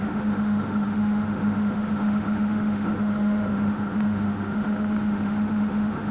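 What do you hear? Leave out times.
Boat engine idling with a steady low hum that does not change in pitch or level throughout.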